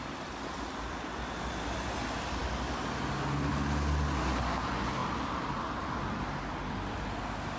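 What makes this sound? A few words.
tram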